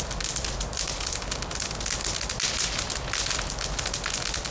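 Wood campfire crackling: irregular sharp snaps and pops, the loudest a little past the middle.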